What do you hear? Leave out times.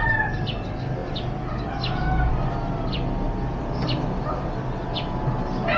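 Rooster crowing.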